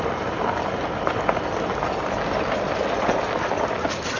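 Steady rustling and crunching of dry leaves and grass underfoot, with small crackles throughout, from a person walking and a Labrador running across leaf litter.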